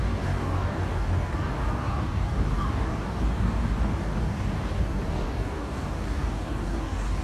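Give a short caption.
Busy city street ambience: a steady rumble of passing road traffic, with passers-by talking indistinctly.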